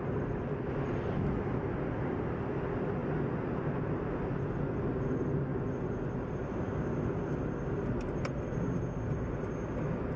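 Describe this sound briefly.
Car driving at road speed, heard from inside the cabin: a steady mix of engine hum and tyre and road noise.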